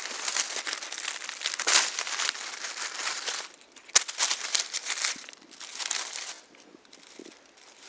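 Dry fallen leaves rustling and crunching in irregular bursts as the leaf litter is handled and stepped through, with a sharp click about four seconds in. It quietens over the last second or so.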